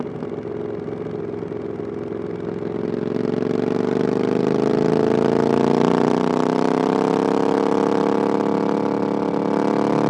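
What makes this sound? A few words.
motorcycle engine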